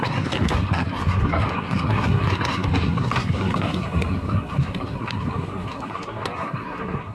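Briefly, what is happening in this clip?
Mountain bike riding down a rough dirt trail: tyres rumbling over dirt and leaves, the bike rattling and knocking over bumps in quick irregular clicks, over a low wind rumble on the microphone.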